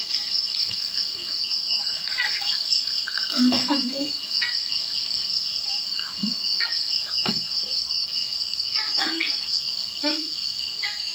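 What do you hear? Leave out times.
Insects trilling steadily, a fast pulsing chirr at two high pitches. A few short knocks and brief low vocal sounds come over it now and then.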